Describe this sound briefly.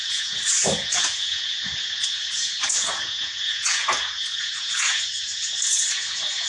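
Steady high insect chorus, an even buzzing drone, with a dozen or so short sharp clicks scattered through it.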